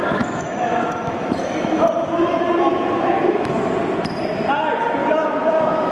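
Basketballs bouncing on a gym court, with voices in the background and a few short high-pitched squeaks.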